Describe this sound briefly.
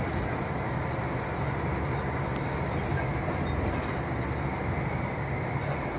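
Steady drone of a semi-truck cab cruising at highway speed: engine and tyre noise on concrete pavement, even throughout.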